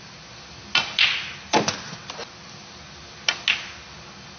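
Snooker balls clicking: sharp knocks of the cue tip on the cue ball and the balls striking each other as a red is potted, two clicks about a second in, a small cluster a little later, and two more near the end.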